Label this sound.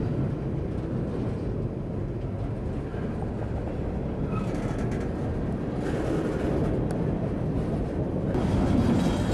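freight train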